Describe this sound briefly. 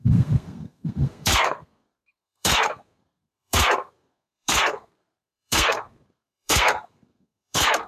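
Kalashnikov USA KR9 9mm direct-blowback carbine fired semi-automatically.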